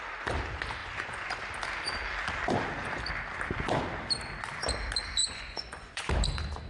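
Table tennis rally: the ball clicking in quick succession off the rackets and the table, about three clicks a second, with a few harder hits and heavy thuds of the players' feet. Shoes squeak on the wooden hall floor in the second half.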